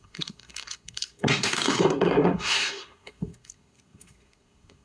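American Lock 700 series padlock being worked apart by hand: small metal clicks, then a louder scraping rattle for about a second and a half as the core is worked loose, then a few more clicks.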